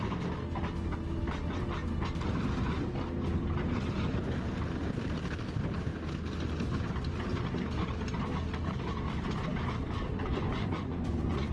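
Heavy machinery crushing metal: a loud, continuous clatter of quick metal knocks over a steady low machine hum.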